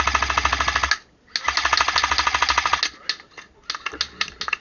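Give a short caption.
Airsoft light machine gun firing full-auto: two long bursts of rapid, evenly spaced mechanical clicks with a short break between them.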